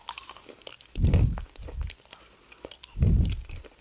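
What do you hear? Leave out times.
Close-miked chewing of crunchy papdi chaat.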